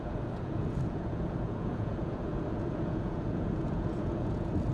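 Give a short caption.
Steady road noise from the tyres and engine of a car cruising on a highway, heard from inside the cabin.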